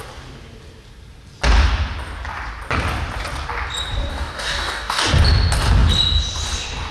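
Table tennis rally starting about one and a half seconds in: the ball clicking off bats and table, heavy footwork thuds, and several short high shoe squeaks on the wooden gym floor.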